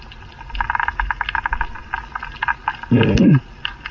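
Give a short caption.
Underwater audio from an action camera's waterproof housing while a diver swims over a reef: a faint steady hiss, scattered small clicks, and occasional muffled low thumps.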